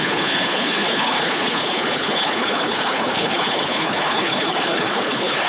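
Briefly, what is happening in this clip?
Metal lathe running, its tool cutting a large spinning workpiece under a coolant spray: a steady machining noise with a faint high whine.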